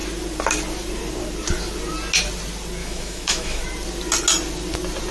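Steel spoon clinking and tapping against stainless steel bowls as ginger-garlic paste is scraped off into minced chicken: about seven faint, irregular clicks over a steady low hum.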